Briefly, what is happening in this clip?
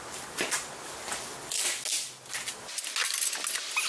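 Duct tape being pulled off the roll in a series of short, sharp rips, among knocks from handling the perforated steel tube exoskeleton arm.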